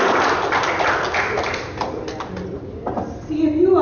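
Congregation applauding by hand; the applause dies down over the first two seconds to a few scattered single claps.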